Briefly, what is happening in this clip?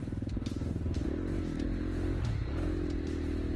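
KTM 350 SX-F single-cylinder four-stroke dirt bike engine revving hard under load on a steep climb.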